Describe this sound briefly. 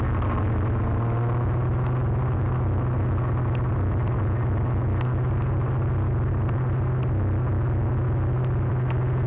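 Snowmobile engine running steadily and loud at close range while the sled pulls a trail-grooming drag.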